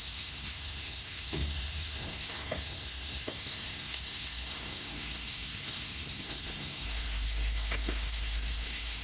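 Steady high hiss with a few faint light metal clicks as internal parts are set by hand into an automatic transmission case.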